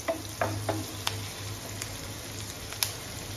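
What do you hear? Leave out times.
Sliced onions and green chillies frying in oil in a nonstick pan as a spatula stirs them.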